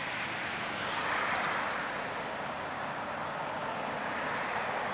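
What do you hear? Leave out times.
Passing street traffic.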